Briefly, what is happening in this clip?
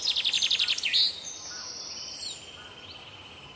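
Birds chirping and calling.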